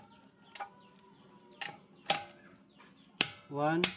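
Click-type torque wrench set to 105 N·m clicking over on wheel lug nuts: a faint click about a second in, then two pairs of sharp clicks, each pair about half a second apart. The clicks are equally loud, the sign that each nut has reached the set torque. A short vocal sound comes near the end.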